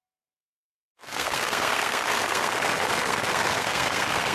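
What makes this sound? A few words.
applause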